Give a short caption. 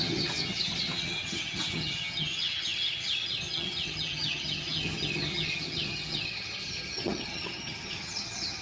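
A roomful of Yorkshire canaries singing, with fast trills and chirps overlapping, over a tap running into a steel sink.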